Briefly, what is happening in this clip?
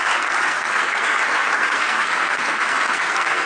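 Audience applauding steadily.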